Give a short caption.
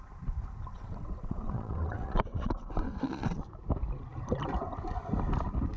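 Underwater sound through a camera housing.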